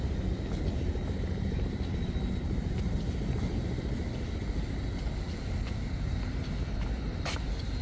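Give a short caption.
Steady low rumble of outdoor urban ambience.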